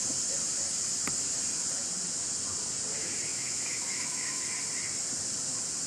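Steady high-pitched drone of an insect chorus, with one sharp click a little over a second in.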